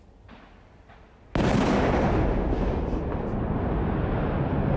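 Explosive demolition charges detonate at the base of a tall power-station chimney: a sudden sharp blast about one and a half seconds in, then a long, loud rumble that carries on.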